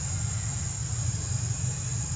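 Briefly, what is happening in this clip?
Insects' steady high-pitched drone over a low, even rumble.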